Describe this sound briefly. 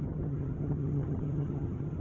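Suzuki Katana motorcycle engine running steadily while riding, with heavy wind buffeting on the microphone.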